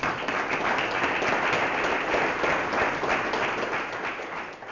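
Audience applauding: dense, steady clapping from a roomful of people that tapers off near the end.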